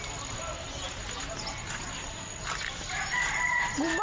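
A rooster crowing faintly near the end, one held call over a quiet background.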